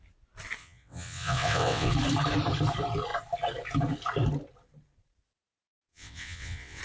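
Water running from a tap as the NutriBullet blender's blade unit is rinsed under it. It comes in two spells: one of about three and a half seconds starting a second in, and a shorter one near the end.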